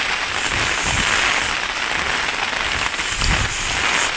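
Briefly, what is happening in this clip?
Heavy rain falling on a street, a dense steady hiss.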